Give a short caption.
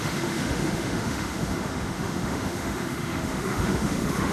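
A passenger train running, heard from on board: steady rumble and clatter of wheels on the rails, with the engine of the CC203 diesel-electric locomotive working under load ahead.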